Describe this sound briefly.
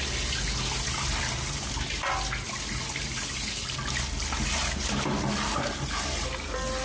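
Kitchen tap running steadily into a stainless steel sink while hands rub and rinse a whole fish under the stream.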